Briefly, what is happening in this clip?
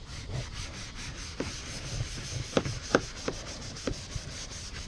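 A stiff plastic scrub brush scrubbing a fiberglass boat deck sprinkled with Bar Keepers Friend cleansing powder, in quick back-and-forth strokes.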